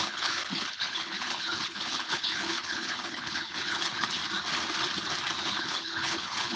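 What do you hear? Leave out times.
Close rustling and crackling noise right at the microphone.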